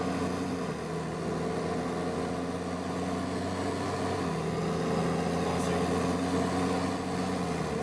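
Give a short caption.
A New Holland tractor's diesel engine, heard from inside the cab.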